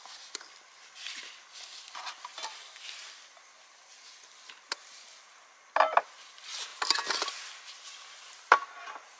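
Rummaging through a bag of camping cookware: faint rustling with a few sharp ringing clinks as metal cups and dishes knock together, the loudest about six seconds in and another near the end.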